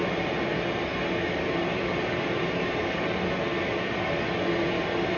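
Film soundtrack of a massive cloud of steam venting from an industrial plant's ventilation shaft: a steady, unbroken rush of noise, played back over a lecture hall's speakers.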